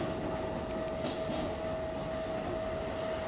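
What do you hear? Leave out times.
Red Keikyu electric commuter trains running through the station.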